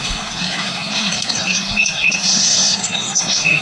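Birds chirping and calling against faint outdoor background noise: many short high chirps and a few brief whistled notes, with a short buzzy trill a little past the middle.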